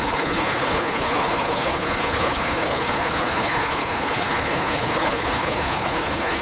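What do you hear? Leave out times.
A large engine idling steadily, with a constant hum under a broad, even rumble.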